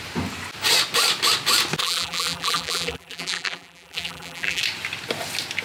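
A ratcheting hand tool clicking in a quick regular run of about five clicks a second for about two seconds, after a thump at the start. Fainter handling clicks follow after a short pause.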